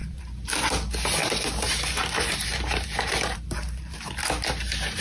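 Paper banknotes being handled and counted by hand: a quick run of short paper rustles and flicks.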